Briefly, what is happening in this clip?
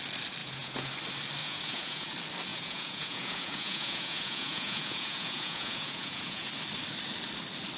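Dry heather shrub catching and flaring up in a metal fire basket.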